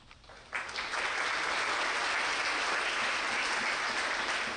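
Applause: many hands clapping, starting under a second in and dying away near the end.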